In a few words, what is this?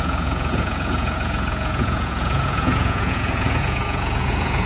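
tractor engine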